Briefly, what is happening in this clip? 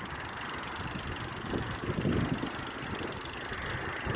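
Wind rumbling on a handheld phone's microphone while riding a bicycle, an uneven low noise that swells and eases in gusts.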